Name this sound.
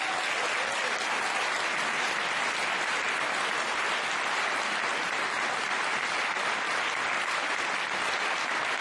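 audience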